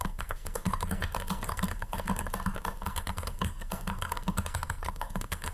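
Azio Cascade Slim low-profile mechanical keyboard typed on quickly, a dense, steady stream of many keystrokes a second. Its pre-lubed switches and dual dampers give a full sound, with no hollowness and no metallic ping.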